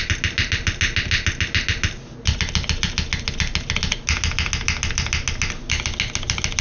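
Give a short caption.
Rapid, continuous typing on a Geonworks Frog tenkeyless mechanical keyboard: lubed Cherry MX Hyperglide black linear switches on a tadpole-mounted aluminium plate, with GMK Carbon keycaps, giving a slightly deep clack. The keystrokes stop briefly a few times.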